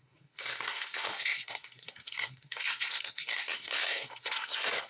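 Foil wrapper of an Upper Deck Premier hockey card pack crinkling and crackling in the hands as it is opened, a dense run of small crackles lasting several seconds.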